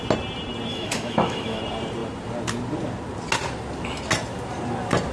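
A heavy butcher's knife chopping goat meat on a wooden log chopping block: about eight sharp chops at an uneven pace.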